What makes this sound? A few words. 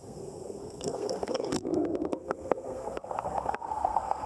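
water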